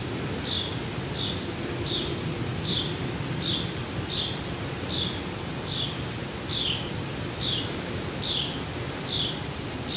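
A small bird calling the same short, high, downslurred note over and over, about twice a second, over a steady low rumble.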